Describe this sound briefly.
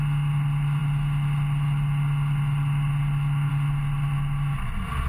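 Suzuki GSR600 motorcycle's inline-four engine running at steady road speed while riding.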